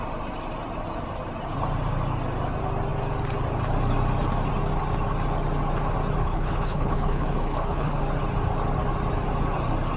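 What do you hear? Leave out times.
A motor vehicle's engine idling steadily with a low hum.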